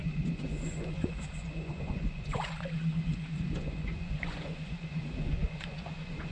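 A steady low machine hum on a boat, with scattered small splashes and knocks over it.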